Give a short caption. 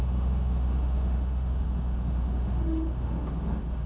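Piston engine and propeller of a high-wing single-engine light plane running steadily at low taxi power, heard from inside the cabin as a continuous low drone.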